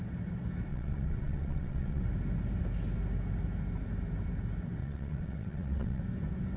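Steady engine and tyre drone heard from inside a moving vehicle's cabin, a low hum holding an even pace.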